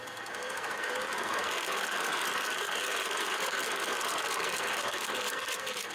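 Film projector running: a steady mechanical whirr with rapid, even clicking that fades in over about two seconds and cuts off suddenly.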